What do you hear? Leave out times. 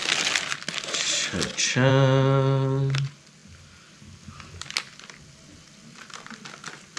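Plastic instant-ramen wrapper crinkling as it is handled and tipped over the pan.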